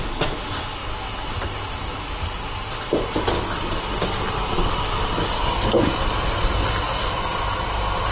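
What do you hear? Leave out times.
Spiced tomato and pineapple broth simmering in a frying pan on a gas burner, a steady soft hiss, with a wooden spatula scraping and knocking against the pan now and then.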